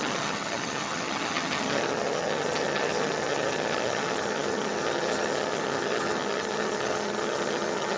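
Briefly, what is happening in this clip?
The Trans Am's LS1 350 V8 running steadily at idle.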